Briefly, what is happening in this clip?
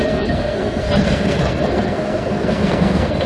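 Freight train of loaded tank cars rolling past close by: steady rumble of wheels on rail with a regular clickety-clack as the trucks cross rail joints, and a steady ringing tone from the wheels underneath.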